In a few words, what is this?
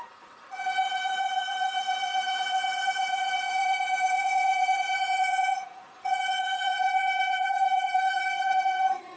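train horn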